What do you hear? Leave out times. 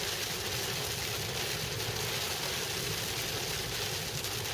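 Heavy rain pelting the car's roof and windshield, heard from inside the cabin while driving, mixed with road noise as one steady, dense hiss.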